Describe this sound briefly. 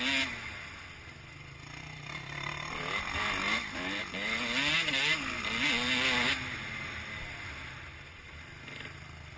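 Dirt bike engine revving hard and easing off again and again, its pitch rising and falling, heard from on the bike.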